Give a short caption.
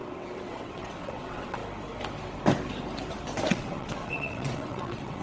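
Passengers getting off a train onto an Airport Rail Link platform: footsteps and shuffling over a steady station hum.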